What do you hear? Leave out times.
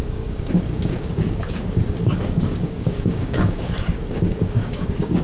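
Boston terriers' paws scrabbling and thudding on a rug as they dart and tussle, with many short, irregular knocks and scuffles.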